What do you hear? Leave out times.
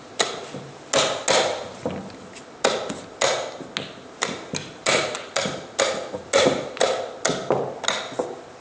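Wooden chess pieces set down hard on a wooden board and chess clock buttons slapped, in fast alternation during blitz play.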